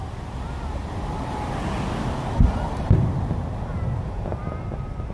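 Two aerial firework shells bursting with sharp booms about half a second apart, a little under two and a half seconds in, the second louder, over faint voices.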